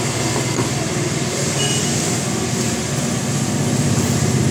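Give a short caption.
A coconut in its husk struck again and again with a hand-held object.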